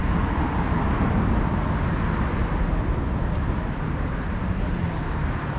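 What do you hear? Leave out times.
Street traffic.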